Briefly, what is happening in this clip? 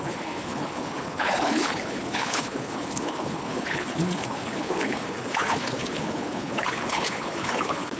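Steady hiss of a shallow river, with irregular splashes and sloshing of feet wading through knee-deep water among stones.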